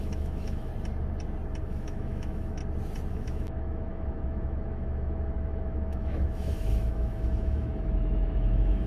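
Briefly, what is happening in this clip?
Car turn-signal indicator ticking in an even tick-tock over the low rumble of the engine and tyres heard inside the cabin.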